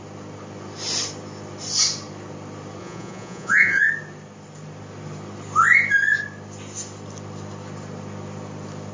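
African grey parrot whistling: two quick upward-sliding whistles about two seconds apart, each ending on a short held note. These follow two brief hissy sounds earlier on.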